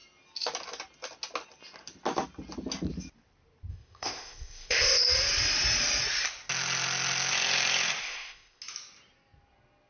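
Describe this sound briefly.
Workshop handling clicks and knocks from clamps and timber.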